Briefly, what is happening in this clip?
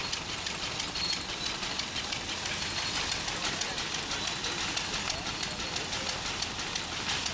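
Lister single-cylinder hopper-cooled stationary engine running.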